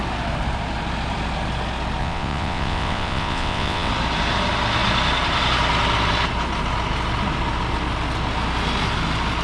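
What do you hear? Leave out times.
John Deere 6155R tractor's 6.8-litre six-cylinder diesel engine running steadily under load.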